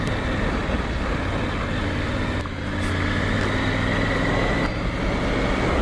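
Triumph adventure motorcycle's engine running steadily while riding a gravel trail, with wind rushing over the microphone and tyre noise underneath.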